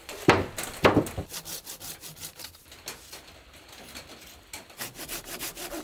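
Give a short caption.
Woodworking by hand on log wood: many quick scraping and cutting strokes as bark is stripped from a log and a post is notched.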